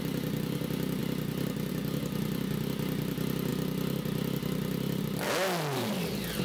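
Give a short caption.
2013 Triumph Speed Triple's inline three-cylinder engine running through a Lextek CP1 stubby exhaust silencer, idling and blipped in three short revs that rise and fall.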